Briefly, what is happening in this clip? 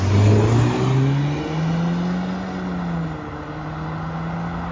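Petrol Audi's engine pulling hard off a drag-race launch, its note climbing.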